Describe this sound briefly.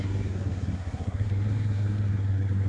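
Suzuki KingQuad 500 quad bike's single-cylinder four-stroke engine running as it is ridden.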